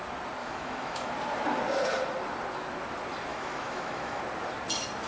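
Gloved hands handling metal spin-on oil filters: faint rubbing and a couple of small ticks, then one sharp metallic clink with a brief ring near the end, over steady shop background noise.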